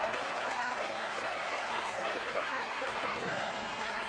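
Studio audience applauding, with laughter mixed in, at a steady level.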